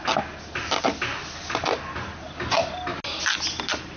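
Unripe green papaya being cut on a bonti, the upright curved blade used in Bengali kitchens. It gives a series of about eight short, crisp cutting sounds, some in quick pairs, as the fruit is pushed through the blade.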